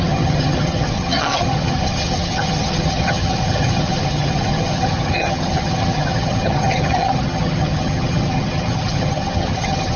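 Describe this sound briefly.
Vegetables stir-frying in a nonstick wok over a gas flame: a steady sizzle over a low hum.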